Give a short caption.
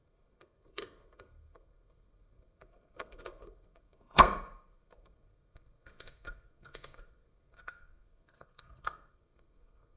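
Scattered clicks and taps of hard plastic toy parts being handled and fitted together.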